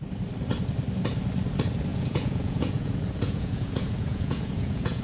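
An engine running steadily with a low rumble, and a sharp click repeating evenly about twice a second.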